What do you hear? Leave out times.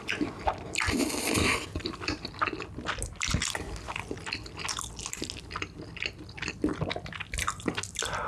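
Close-miked eating.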